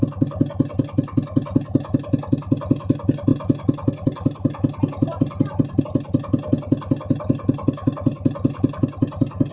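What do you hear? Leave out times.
Kubota RV145 single-cylinder diesel on a two-wheel walking tractor idling, with a steady, even beat of firing pulses.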